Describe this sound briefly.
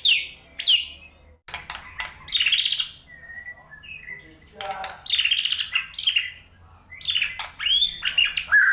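White-rumped shama (murai batu) singing loudly.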